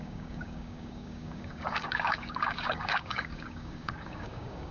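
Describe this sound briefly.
A hand splashing in shallow pond water while releasing a bluegill.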